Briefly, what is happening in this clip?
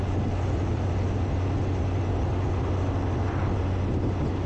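Motorcycle under way at a steady speed: a constant low engine hum under a steady rushing noise, with no change in pitch.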